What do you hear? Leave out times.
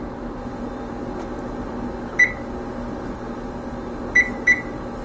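Electric range's control panel beeping as its touch keys are pressed to set a 30-minute kitchen timer.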